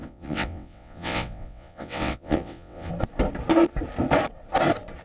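Rocket stove riser's sheet-metal outer skin being worked loose and pulled off over its insulation: irregular scraping and rubbing of metal, with small knocks.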